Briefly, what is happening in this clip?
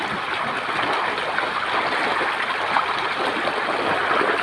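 Steady splashing and churning of water from a dense shoal of small fish thrashing at the surface of shallow muddy water.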